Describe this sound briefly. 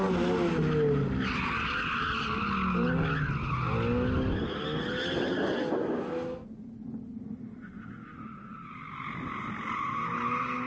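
Opel Astra GSi competition car's engine revving hard, its pitch rising and falling through gear changes and corners, with tyres squealing as it slides through the turns.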